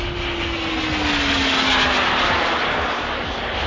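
BF Turbines B100F model jet turbine of an RC jet passing overhead: a loud rushing turbine noise that swells to its peak about two seconds in. A steady tone underneath drops in pitch about a second in as the jet goes by.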